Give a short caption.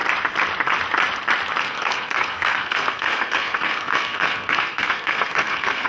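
Theatre audience applauding the cast at a curtain call.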